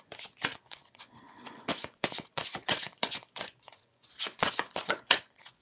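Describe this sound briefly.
A deck of tarot cards being shuffled and handled: a quick, irregular run of crisp card snaps and flicks.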